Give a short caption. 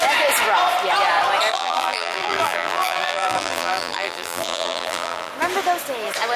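Dodgeballs hitting the hardwood gym floor and players, several sharp hits scattered through.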